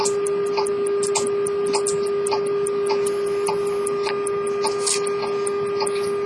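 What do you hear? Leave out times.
Swiss quarter-repeater pocket watch movement ticking with a fast, even beat, faint over a steady hum.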